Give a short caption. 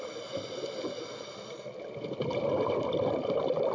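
A scuba diver breathing underwater through a regulator: a short hiss on each inhale.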